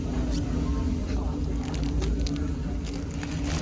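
Store ambience: a steady low hum, with faint scattered clicks and rustles that grow more frequent in the second half.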